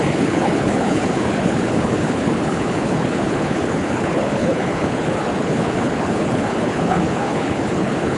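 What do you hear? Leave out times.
Steady wash of small waves breaking on a sandy shore, with faint distant voices underneath.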